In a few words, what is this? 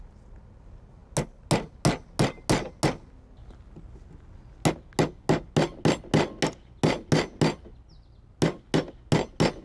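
hammer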